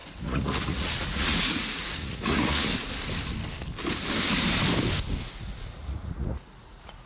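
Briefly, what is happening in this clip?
Brush pile fire crackling with sharp pops, with wind rumbling on the microphone.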